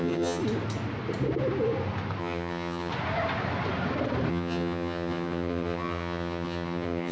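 Several homing pigeons cooing in a wire crate, one call after another about once a second.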